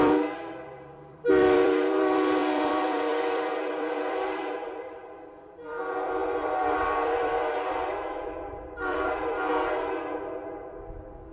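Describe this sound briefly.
Nathan Airchime K3L Canadian-tuned three-chime train horn mounted on a car, sounding a series of short and long blasts as the car approaches and passes. The chord drops in pitch as the car goes by, and the later blasts fade as it moves away.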